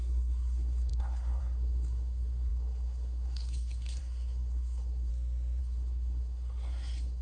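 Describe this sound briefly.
A person biting and chewing crispy honey garlic fried chicken.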